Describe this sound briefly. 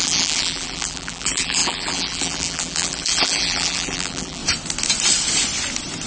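Dry leaves and corn husks rustling and crackling under a garden rake dragged over the ground, with an open brush fire crackling, full of irregular sharp snaps.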